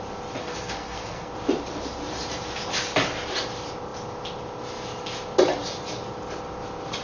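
Dog rummaging through spilled kitchen garbage: scattered rustles of wrappers and light knocks of trash items on a tile floor, loudest about one and a half, two and a half and five and a half seconds in, over a steady low hum.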